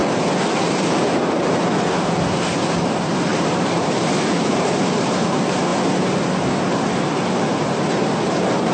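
Ocean surf: waves breaking and washing up the sand in a steady rush.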